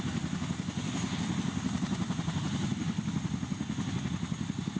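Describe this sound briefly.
Boeing CH-47 Chinook's twin turboshaft engines running on the ground with its tandem rotors turning. A steady high turbine whine sits over a dense low drone.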